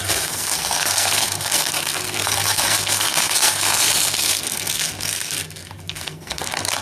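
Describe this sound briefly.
Crinkly plastic bag of a shower sponge being handled and squeezed in the hands, crinkling on and off.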